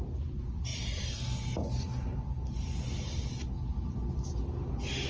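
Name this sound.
foam brush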